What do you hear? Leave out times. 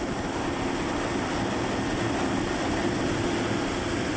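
C-17 Globemaster III's turbofan engines at takeoff power during the takeoff roll, heard from the cockpit.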